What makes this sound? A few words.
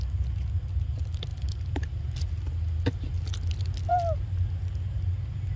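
ambience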